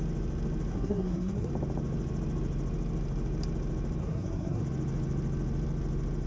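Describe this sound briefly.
Helicopter in flight heard from inside the cabin: a steady, unchanging drone of engine and rotor.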